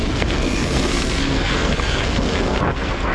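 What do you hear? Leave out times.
Wind rushing over the microphone of a camera on a gravel bike's handlebars, with the rumble of Goodyear Connector 50 mm tyres rolling over a gravel road.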